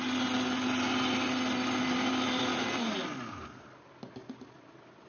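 Electric mixer grinder's small jar grinding dried urad dal into fine flour, with a steady high motor whine for about three seconds. It is then switched off and winds down, its pitch falling. A few faint clicks follow.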